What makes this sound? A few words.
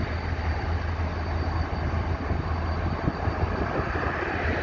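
diesel locomotive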